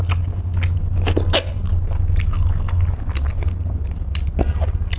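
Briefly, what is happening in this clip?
A person eating rice with mutton head curry close to the microphone: chewing, with frequent short, sharp crunchy clicks.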